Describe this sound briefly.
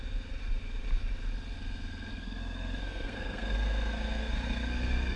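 BMW F650GS motorcycle engine running at road speed, heard from the bike itself, with heavy wind rumble on the microphone.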